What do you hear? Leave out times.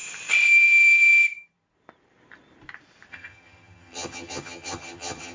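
Model live steam engine running fast on steam, with rapid, even exhaust chuffs over a steady hiss.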